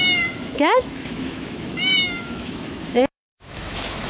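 Cats meowing: four short meows about a second apart, the second one loud and sharply rising in pitch.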